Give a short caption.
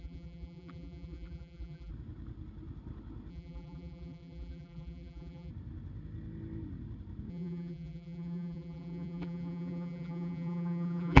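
Quad bike engines idling with a steady low rumble.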